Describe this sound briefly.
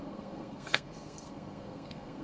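Paper instruction leaflet rustling as it is handled and unfolded.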